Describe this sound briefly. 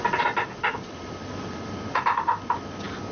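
Kitchen knife chopping mushrooms on a wooden cutting board.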